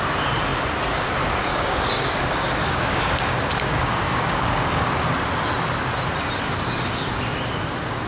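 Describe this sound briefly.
Steady low outdoor background rumble and hiss, with faint, short chirps of small songbirds at a feeder scattered through it and a few light clicks.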